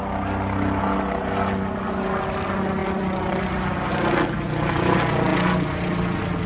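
Aircraft engine drone: a steady low hum made of several held pitches.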